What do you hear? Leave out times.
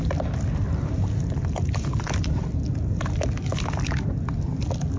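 Hands kneading and stirring crumbled red mud in a basin of water: the wet slurry squelches and sloshes with frequent small splats and pops, over a steady low background hum.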